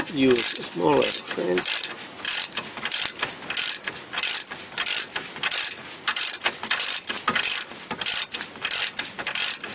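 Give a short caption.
Socket ratchet wrench clicking as it runs a nut off a Toyota Corolla's front ball-joint stud.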